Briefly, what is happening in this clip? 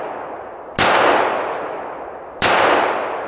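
HK45 pistol in .45 ACP fired in slow, evenly paced single shots.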